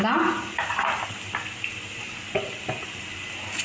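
Cooking oil poured from a bottle into an empty non-stick kadai: a faint hiss with a few light ticks in the first three seconds.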